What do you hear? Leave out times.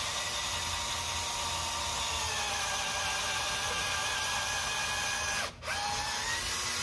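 Power drill running: two short bursts.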